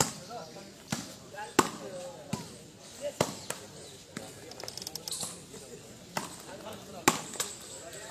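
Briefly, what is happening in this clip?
A volleyball being struck hard by players' hands again and again during rallies: sharp smacks at irregular intervals, over a crowd chattering.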